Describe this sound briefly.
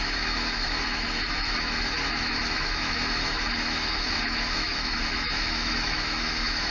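Tractor and orchard sprayer running steadily while applying the first oil spray to apple trees: a constant engine drone under the loud rushing hiss of the sprayer's fan and mist.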